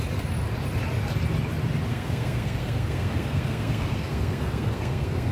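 Steady low rumble of busy street-market background noise, with no single sound standing out.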